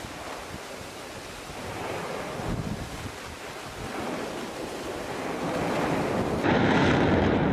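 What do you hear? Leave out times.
Mount Yasur erupting: a loud, continuous rushing roar of ash and gas blasting from the vent.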